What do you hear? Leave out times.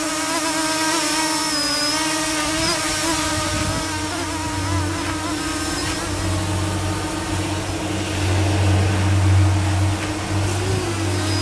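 Mini tricopter's three electric motors and propellers whining steadily in flight, loaded with about 60 grams of FPV gear.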